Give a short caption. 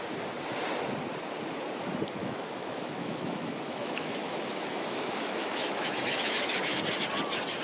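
Storm surf on the Black Sea: waves breaking and washing in against a concrete shore and breakwater, a steady rushing wash, with some wind on the microphone.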